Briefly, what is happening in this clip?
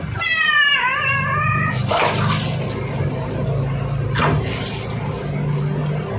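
Wet Siamese cat meowing while being bathed.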